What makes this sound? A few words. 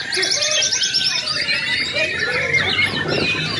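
songbird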